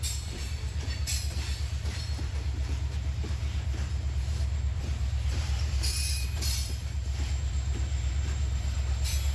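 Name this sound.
freight train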